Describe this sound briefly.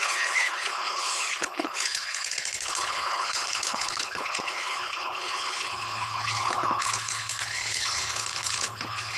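Electric drive motor and gearbox of a radio-controlled Huina dump truck whining in short stretches as it drives over dirt, with scattered small clicks and scrapes.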